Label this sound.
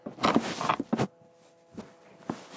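handling noise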